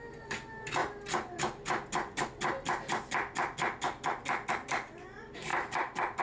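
Chef's knife chopping celery on a cutting board: a steady run of sharp cuts, about four a second, with a brief pause near the end.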